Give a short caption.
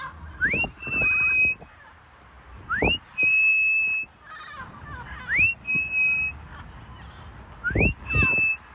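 A person whistling a recall call for a lost African grey parrot.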